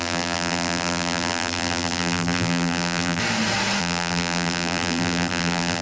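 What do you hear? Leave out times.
Tormach PCNC 1100 CNC mill machining aluminium under flood coolant: a steady spindle and coolant-spray noise.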